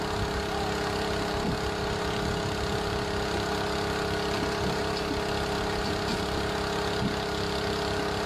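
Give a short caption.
Fishing boat's engine running at a steady drone, with scattered short knocks and slaps as hooked tuna are flung onto the deck.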